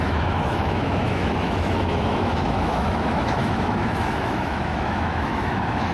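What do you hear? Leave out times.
Street traffic: a steady background hum of cars.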